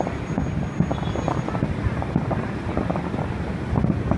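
Aerial fireworks shells bursting: a string of sharp bangs at irregular intervals, with several coming close together about four seconds in.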